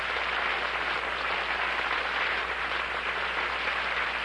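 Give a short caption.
Audience applauding steadily just after the choir and orchestra stop.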